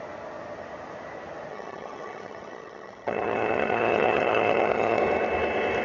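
O-gauge model train running on three-rail track: a steady rolling and motor hum of wheels on rail. About three seconds in it turns suddenly louder, with a steady high whine added, as a model diesel locomotive and its flatcars pass close.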